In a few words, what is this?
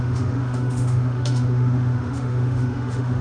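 spray gun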